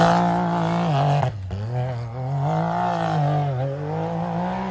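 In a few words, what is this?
engine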